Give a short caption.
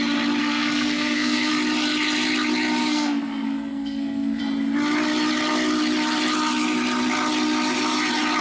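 Steam locomotive's chime whistle sounding in long blasts, several tones at once.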